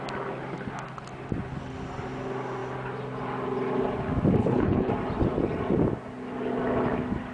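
An engine running steadily, a constant droning hum, with gusts of wind buffeting the microphone from about four to about six seconds in.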